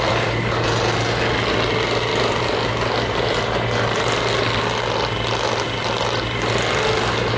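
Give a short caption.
Loud, steady mechanical buzz from a small motorized tool running without a break, with a low hum underneath.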